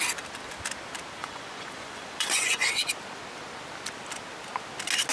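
A metal spoon clinking and scraping against a stainless steel pot and a glass bowl as blanched rock samphire is lifted into cold water. The clinks come in two short clusters, about two and a half seconds in and again near the end.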